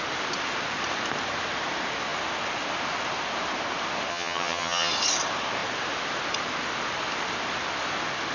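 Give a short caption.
Steady rain on a tin roof, an even hiss throughout.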